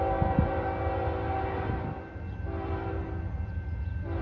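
Multi-chime diesel locomotive air horn of an approaching CN freight train, blown as a crossing sequence. It is held, breaks off about one and a half seconds in, gives a shorter blast, pauses again and comes back on near the end, over a steady low rumble.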